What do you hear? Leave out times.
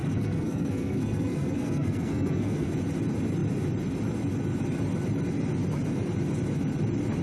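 Steady cabin noise inside a Boeing 737-800 on approach, heard from a window seat over the wing: its CFM56 turbofan engines and the rush of air past the fuselage, mostly low-pitched and even.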